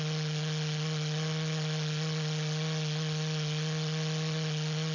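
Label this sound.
pulse jet engine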